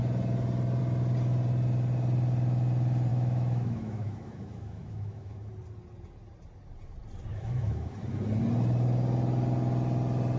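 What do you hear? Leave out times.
Mitsubishi Fuso Super Great's 6M70 inline-six diesel engine, heard from inside the cab, revved up and held steady at raised revs.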